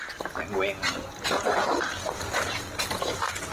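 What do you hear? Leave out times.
People talking in the background while luggage is handled at a car's open boot, with scattered knocks and bumps of bags going in.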